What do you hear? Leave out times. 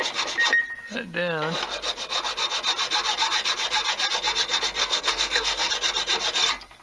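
Flat hand file rasping back and forth across the aluminium crankcase half of a two-stroke dirt bike, knocking down a high spot left by a weld repair. Steady filing strokes, broken by about six short pauses.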